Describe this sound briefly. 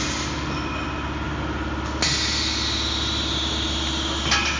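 Automatic beer bottling machine running: a steady low machine hum with clicks and knocks of the mechanism and repeated hisses of released gas.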